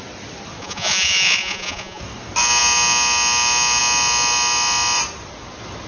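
Station platform departure buzzer giving one steady electric buzz for about two and a half seconds, then cutting off, signalling that the train is about to leave. It is preceded about a second in by a short hiss.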